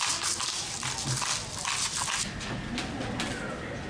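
Crisp rustling and crackling of parchment paper and vegetables being handled on a baking tray as they are seasoned, busiest in the first two and a half seconds, then quieter.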